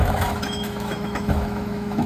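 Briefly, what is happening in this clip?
Heil rear-loader garbage truck idling.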